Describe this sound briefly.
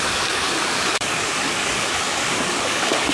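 Steady rushing of running stream water.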